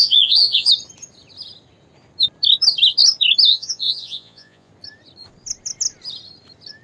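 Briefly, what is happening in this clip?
Painted bunting singing.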